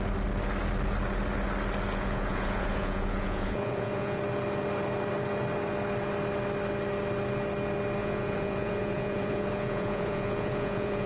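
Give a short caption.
Helicopter in flight, heard on board: steady engine and rotor drone with a steady whine.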